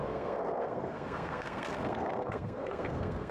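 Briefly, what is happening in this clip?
Skateboard wheels rolling on skatepark concrete: a steady, gritty rolling noise with scattered clicks.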